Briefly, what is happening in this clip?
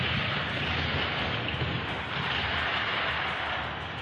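Hot Wheels diecast cars rolling at speed along a plastic race track.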